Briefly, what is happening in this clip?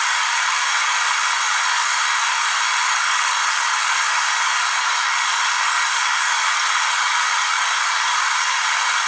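Loud, steady hiss that does not change over the whole stretch, with almost no low end.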